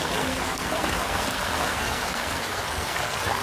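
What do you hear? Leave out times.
Shallow stream running over a gravel bed: a faint, steady rush of water.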